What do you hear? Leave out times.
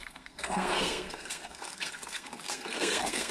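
Foam pieces of an RC model plane's fuselage rubbing and crinkling as they are handled and pressed together by hand, with irregular rustling and a few sharp clicks.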